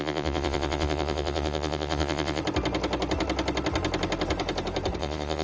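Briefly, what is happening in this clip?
Domestic sewing machine fitted with a hopping foot, running fast for free-motion quilting: needle and foot tapping in a rapid, even rattle.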